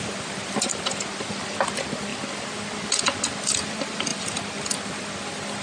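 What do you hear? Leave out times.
Bark being peeled and snapped off freshly cut branches by hand: scattered cracks and snaps.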